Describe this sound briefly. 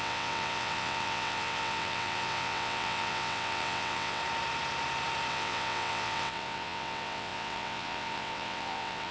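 Fire engines' engines running steadily, with a constant high whine over the engine noise. The sound changes abruptly several times where shots are cut together.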